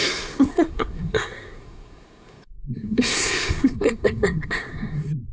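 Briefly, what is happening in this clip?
A man's breathy, sighing vocal noises, no words.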